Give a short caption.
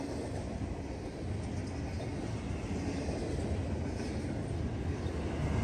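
A train rolling past with a loud, steady rumble, its steel wheels clicking over the rail joints in an even rhythm.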